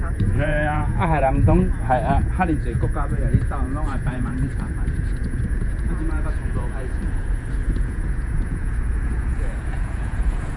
Frogs sound, Traffic Sound, Environmental Noise, Bicycle Sound, Pedestrians walking and running through people
Binaural recordings
Sony PCM D100+ Soundman OKM II SoundMap20140318-5)